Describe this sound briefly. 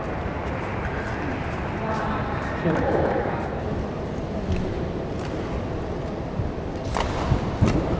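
Indoor badminton hall between points: a steady low murmur of crowd and hall noise with scattered voices.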